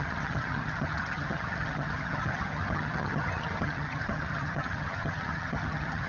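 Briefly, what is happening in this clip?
Shallow floodwater rushing steadily across a road.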